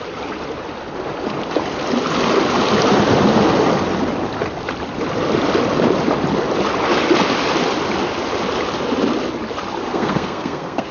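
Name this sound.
sea waves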